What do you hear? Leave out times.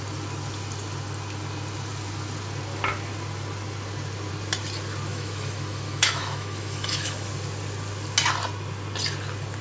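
Spatula scraping and knocking against a metal kadhai while stirring chicken curry, over a steady low hum.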